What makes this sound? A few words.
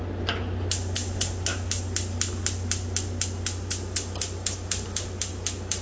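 stove igniter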